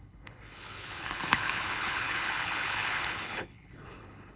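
A draw on a Hellvape Fat Rabbit RTA vape atomizer with its bottom airflow wide open: a click about half a second in, then about three seconds of steady airy hiss of air and vapour pulled through the atomizer, stopping sharply.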